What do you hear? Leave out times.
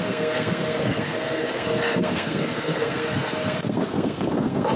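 A steel ruler and pen being handled on a wooden ring and workbench: a few light knocks as the ruler is shifted and set down.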